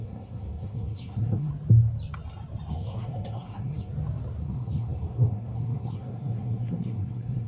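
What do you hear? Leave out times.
Riverside ambience.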